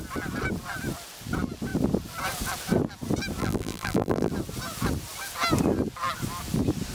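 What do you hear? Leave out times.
A large flock of geese honking continuously, many calls overlapping, with gusts of wind buffeting the microphone.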